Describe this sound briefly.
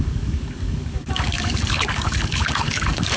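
A low rumble.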